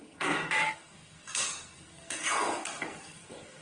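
Metal pan lid clanking twice as it is lifted off a wok, followed by a flat spatula knocking and scraping against the pan as fried pork intestine is stirred.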